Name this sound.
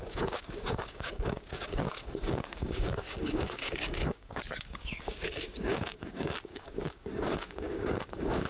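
ice chewing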